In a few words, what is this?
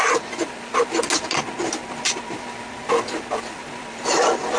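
puzzle pieces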